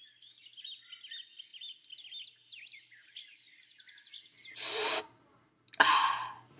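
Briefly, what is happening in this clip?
Birds chirping, many quick overlapping chirps.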